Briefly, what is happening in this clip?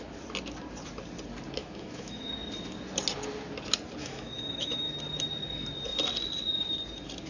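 Small clicks, ticks and scrapes of a metal hand tool handling a small circuit board and its parts.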